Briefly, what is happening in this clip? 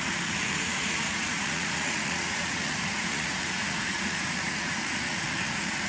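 Gas-powered roof saws running steadily as firefighters cut through the roof to vent the fire.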